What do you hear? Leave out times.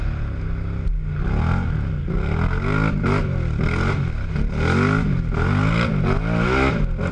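Racing quad (ATV) engine under hard acceleration, heard from on board, its pitch climbing through each gear and dropping back over and over as the rider shifts and lets off.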